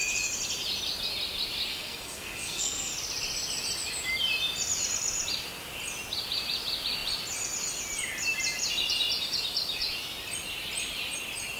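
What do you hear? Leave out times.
A dense outdoor chorus of many high-pitched rapid trills from calling animals, overlapping one another without a break.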